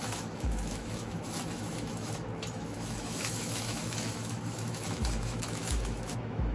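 Clear plastic shrink wrap being torn and peeled off a laptop box, crackling and crinkling irregularly, with a few dull low thumps from handling the box.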